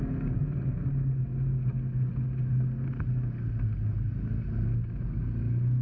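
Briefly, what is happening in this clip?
Side-by-side UTV engine running at trail speed, revving up and easing off in slow swells as it climbs a rough dirt track, with a few faint knocks over the bumps.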